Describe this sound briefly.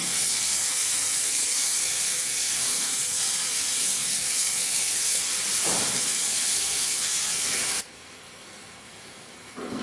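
A steady high hiss.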